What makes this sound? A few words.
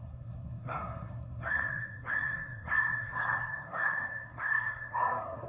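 puppy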